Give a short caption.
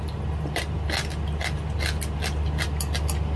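Close-up eating sounds: sharp crackling clicks of crunchy lechon (roast pork) being bitten and chewed, mixed with light clinks of food and utensils on a plate.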